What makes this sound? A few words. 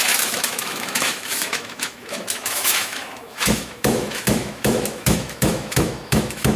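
meat mallet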